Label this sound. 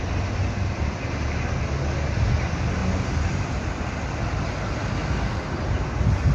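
traffic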